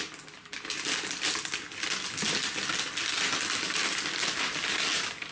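Thin plastic wrapping crinkling and tearing as it is pulled off a sealed instruction booklet: a dense run of crackles that stops near the end.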